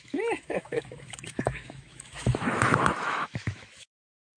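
Paddle splashing and churning the water beside a woven basket boat, with a few short wordless exclamations in the first second. The sound cuts off abruptly about four seconds in.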